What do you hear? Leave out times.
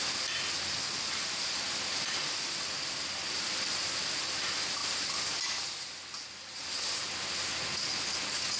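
A steel ladle stirring thick chicken gravy in a steel kadai over a gas flame, the gravy sizzling steadily, with a few sharp clinks of the ladle against the pan.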